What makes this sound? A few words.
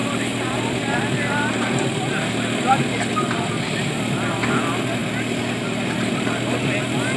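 fire pump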